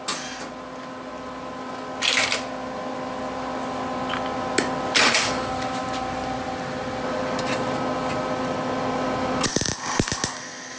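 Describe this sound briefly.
MIG welder arcing in bursts while plug-welding a steel accelerator pedal bracket through its holes: two short tacks.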